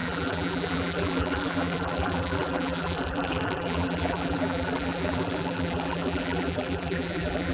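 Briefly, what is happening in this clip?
Steady city street traffic noise, with a faint steady whine running underneath.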